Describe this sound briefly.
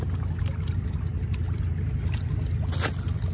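Oyster shells clattering and water trickling as oysters are lifted out of a submerged basket.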